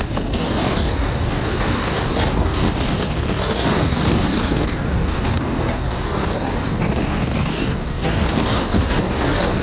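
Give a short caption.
Steady wind rush on an action camera's microphone while riding a 250 cc X-Terra dual-sport motorcycle along a gravel road, with the engine and the tyres on loose dirt running underneath it.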